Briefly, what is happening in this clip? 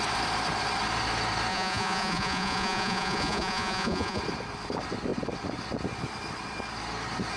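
The Caterpillar 3126 inline-six turbo diesel of a Sterling flatbed truck runs steadily, powering the hydraulics of a knuckle-boom crane as the boom is moved.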